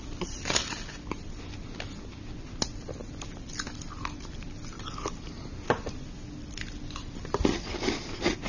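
Crisp butter and oats biscuits being bitten and chewed. A few sharp crunching snaps come, then a denser run of chewing crunches near the end.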